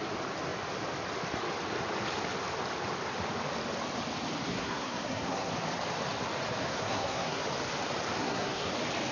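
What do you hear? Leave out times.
Mountain stream running in shallow riffles over smooth bedrock.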